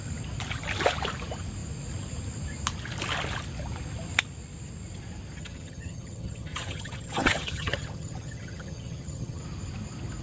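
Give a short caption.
Outdoor ambience beside a small stream: a steady high-pitched buzz that breaks off and resumes, over a low noise bed.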